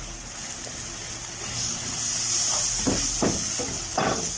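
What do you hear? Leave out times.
Chopped onion, garlic and tomato sizzling in a nonstick frying pan.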